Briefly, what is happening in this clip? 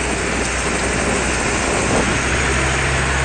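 Deutz tractor's diesel engine running steadily under way, heard from the driver's seat.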